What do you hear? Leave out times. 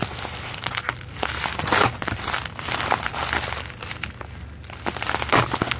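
Plastic bubble mailer crinkling as it is handled and cut open with a curved knife: irregular crinkling with a few sharper crackles.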